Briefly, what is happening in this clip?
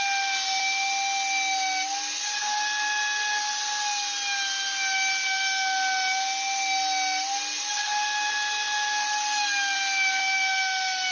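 Crown electric router running at full speed, its bit planing across a walnut-and-epoxy slab on a sliding sled: a steady high whine that steps slightly up and down in pitch as the bit takes load.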